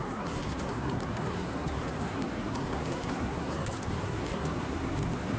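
Light, scattered clicks and scratching as fingers work a hooklength off a plastic rig winder, over a steady low rumble.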